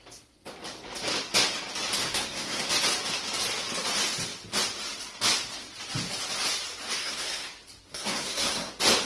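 Scratchy, rattling mechanical noise from a small toy robot built of LEGO bricks working its front scoop arm, with a few sharp clicks. It starts about half a second in and stops shortly before the end.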